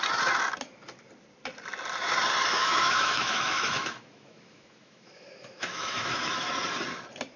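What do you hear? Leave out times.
Model railway locomotive's small electric motor and gears whirring as it runs on sectional track, with its wheels rattling over the rails, in four short runs, the first building up gradually. Small clicks of the models being handled on the track come before the runs.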